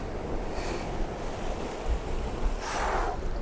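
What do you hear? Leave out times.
Ocean surf washing among shoreline boulders, with wind rumbling on the microphone. A few brief rushes of hiss rise above it.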